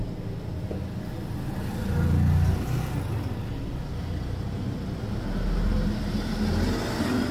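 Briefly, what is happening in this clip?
A long clear knife cutting through a soft steamed sponge cake on a ceramic plate.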